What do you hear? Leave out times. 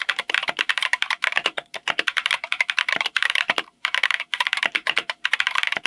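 Fast typing on a mechanical keyboard with stock Novelkeys x Kailh Cream linear switches, Maxkey SA doubleshot ABS keycaps, an FR4 plate and a Tofu60 aluminium case: a dense, continuous run of keystrokes.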